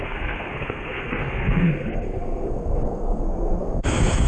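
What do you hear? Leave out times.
Rushing river water and rapids.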